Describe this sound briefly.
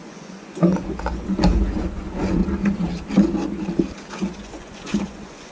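Knife and fish handled on a stainless-steel bench while filleting: scattered clicks and knocks of the blade and fish against the steel, over a low steady hum and spells of low rumble.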